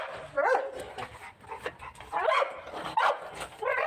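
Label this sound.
dog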